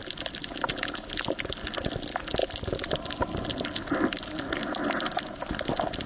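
Underwater sound over a shallow coral reef: a steady watery hiss with many sharp, irregular clicks and crackles.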